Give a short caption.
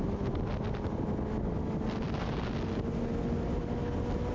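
Kawasaki Ninja ZX-10R inline-four sport bike riding at speed, its engine note drifting slowly up and down under heavy wind rushing over the microphone.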